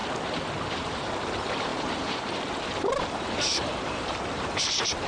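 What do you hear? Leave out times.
A shallow river running steadily.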